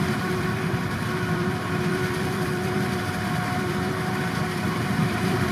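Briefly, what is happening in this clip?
Corn silage harvesting machinery running with a steady drone and whine.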